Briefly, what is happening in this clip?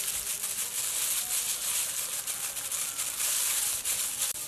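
Insects buzzing.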